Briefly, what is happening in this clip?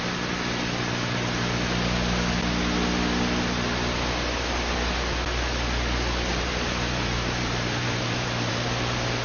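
Helicopter noise: a steady, loud rushing hiss with a low drone of engine and rotor tones underneath that swells and eases slightly.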